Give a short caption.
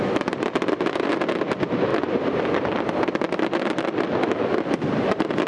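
Aerial fireworks shells bursting in a dense, continuous barrage: rapid overlapping bangs and crackling with no pause, loud throughout.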